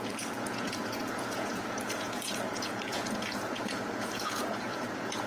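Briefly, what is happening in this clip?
Siberian husky chewing a raw chicken back from a stainless steel bowl: irregular sharp crunches and clicks as the bones crack and its teeth and the meat knock against the bowl.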